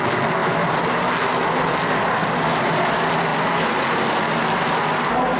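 A field of LMP3 prototype race cars running at speed, their V8 engines overlapping in a loud, steady drone of several engine notes at once.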